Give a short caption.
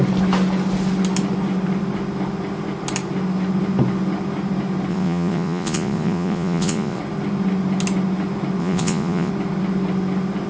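A steady low hum with a slight regular pulse, broken by a few scattered clicks and knocks.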